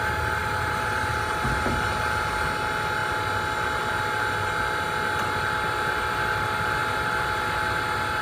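Steady electric hum with several fixed tones from an electric forklift as it lowers a heavy steel mold onto a wall-braced shelf; there is no creak, crack or thump from the shelf or its brackets.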